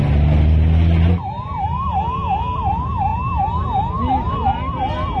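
Ambulance siren in a fast yelp, its pitch rising and falling about three times a second, starting about a second in. Before it, a low steady rumble with noise.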